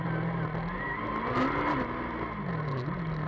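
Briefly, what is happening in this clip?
Formula Student race car's engine heard onboard, revving up and down again and again as the car accelerates and brakes through a tight, twisting course, with a steady whine running underneath.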